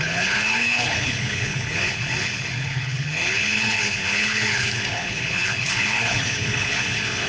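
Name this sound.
snowmobile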